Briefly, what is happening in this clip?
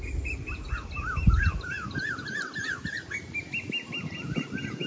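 Birds calling in rapid, repeated series of chirps over a low rumble.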